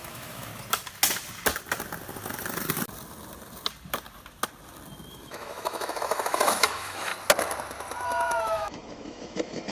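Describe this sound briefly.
Skateboard wheels rolling over concrete paving, swelling and fading as the board passes, with several sharp clacks of the board hitting the ground.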